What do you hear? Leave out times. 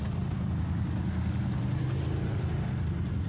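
ATV engine running steadily, with some clattering.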